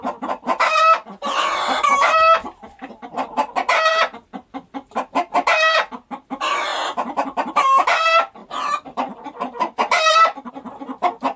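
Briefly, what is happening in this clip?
Chickens clucking and squawking in runs of short, repeated calls with brief lulls between them.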